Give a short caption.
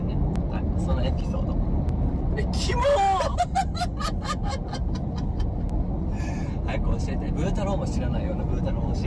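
Steady low rumble of a car driving, heard from inside the cabin, under two men's talk and laughter.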